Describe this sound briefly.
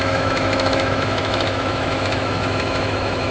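A small electric motor running steadily with a low hum and a fine rapid ticking.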